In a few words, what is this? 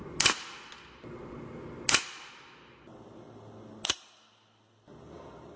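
air rifle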